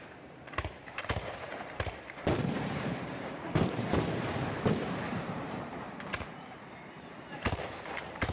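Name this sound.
fireworks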